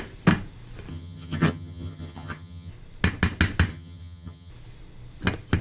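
Hands in pot holders knocking on an upturned metal ring mold sitting on a platter, in quick runs of three or four sharp knocks, to loosen the baked noodle-and-custard ring so it drops out.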